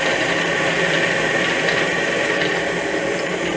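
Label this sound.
magnetic stirrer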